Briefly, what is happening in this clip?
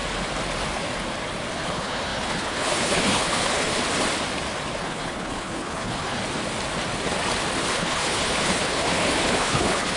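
Ocean surf.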